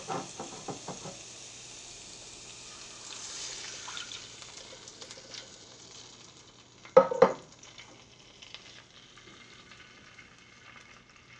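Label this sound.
frying food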